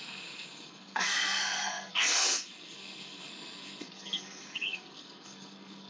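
A person sneezing: a noisy breath in about a second in, then the louder, sharp sneeze about a second later, over a steady low hum.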